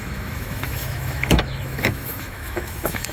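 2020 Nissan Sentra's driver's door latch clicking as the door is opened: one sharp click about one and a half seconds in, then a softer click about half a second later.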